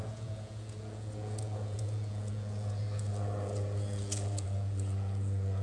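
An engine running steadily nearby with a low, even hum, with a few faint high clicks over it.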